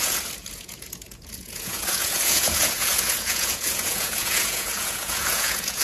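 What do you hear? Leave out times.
Disposable plastic food-prep gloves crinkling as hands flip raw turkey cutlets and rub seasoning into them.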